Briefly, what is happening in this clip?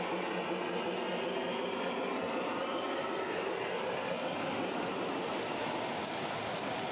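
O-scale model train running: a steady rumble and whine of motor and wheels on the track, with many rapid, irregular clicks of wheels over the rails.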